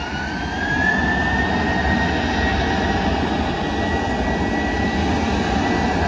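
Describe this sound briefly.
Airbus A321's twin jet engines spooling up to takeoff thrust.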